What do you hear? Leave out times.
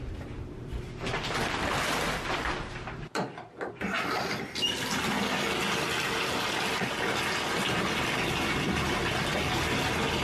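A light switch clicks.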